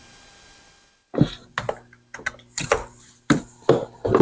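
A dozen or so light clicks and knocks over about three seconds, starting a little under one and a half seconds in: someone moving about and handling things while going to plug in the milling machine. A faint low hum runs underneath.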